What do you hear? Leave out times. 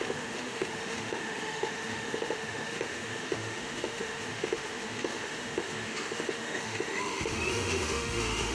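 KitchenAid Ultra Power stand mixer running, its flat beater churning and slapping thick choux paste as eggs are beaten in.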